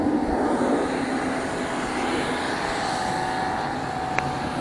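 Steady mechanical hum with a faint steady tone in it, and a single sharp click about four seconds in.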